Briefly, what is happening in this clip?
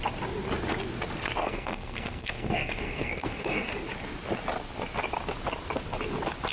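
Eating fresh rice-paper spring rolls filled with shrimp and lettuce: repeated bites and chewing, with many irregular sharp crunches and wet mouth clicks.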